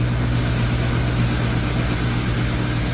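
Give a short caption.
Steady low background hum with a faint, even hiss, unchanging throughout: room tone from a running appliance or air handling.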